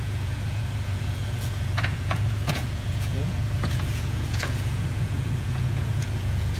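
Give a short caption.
Steady low rumble with scattered knocks and clatter of household things being handled and loaded into a car.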